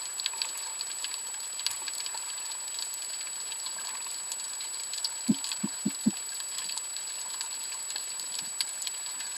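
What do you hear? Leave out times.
Underwater reef ambience heard through a camera housing: a steady hiss with many scattered faint crackling clicks and a thin steady high tone.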